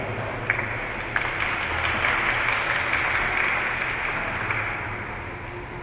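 Audience applauding, gradually dying away.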